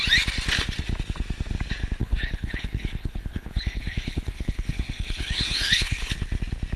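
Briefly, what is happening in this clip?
Axial Yeti XL RC car's electric motor and drivetrain whining in short rising runs as it accelerates, over a steady low rumble.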